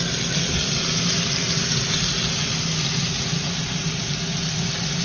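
Hamburg steak patties sizzling and bubbling in a pan of sauce: a dense, steady frying hiss over a low hum. It cuts off suddenly near the end.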